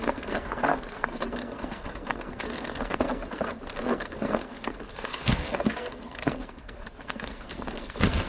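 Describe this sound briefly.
Merida eONE-Sixty electric mountain bike riding downhill over dirt and rocky singletrack: tyres crunching over dirt and stones, with steady rattling and clicking from the bike and several hard knocks over bumps.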